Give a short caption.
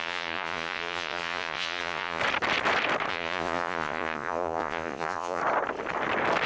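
Rushing wind noise on a helmet camera's microphone as a mountain bike descends a rough dirt trail, with frequent knocks and rattles from the tyres and bike over bumps.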